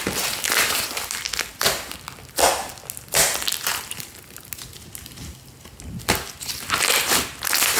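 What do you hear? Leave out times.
Hands squeezing, pressing and stretching thick orange slime studded with small beads, giving irregular wet pops and clicks in bursts.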